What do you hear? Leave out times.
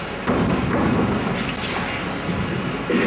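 A few knocks and thumps echoing in a large room.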